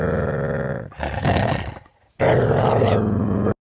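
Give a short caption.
Dog growling in four rough bursts.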